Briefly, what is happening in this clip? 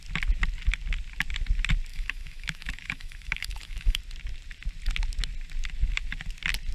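Mountain bike riding on a wet, rough trail, heard from a camera on the bike or rider: a steady low wind rumble on the microphone and frequent sharp clicks and knocks as the bike jolts along.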